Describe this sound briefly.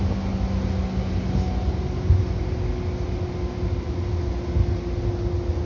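Seibu 2000 series electric train heard from inside the car while running.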